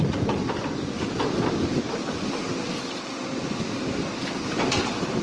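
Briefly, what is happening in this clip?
Steady rumble of passing road traffic, with scattered sharp clicks and rustling as a knife and plastic-gloved hands work jackfruit bulbs free from the fibres on a metal tray.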